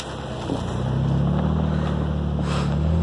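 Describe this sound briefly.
Jeep Wrangler engines running at low revs while crawling over a rocky trail, the note stepping up and down with the throttle.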